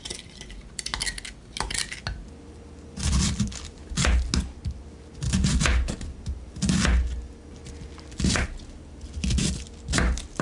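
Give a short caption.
Kitchen prep sounds: a spoon clinking and stirring sauce in a glass measuring cup.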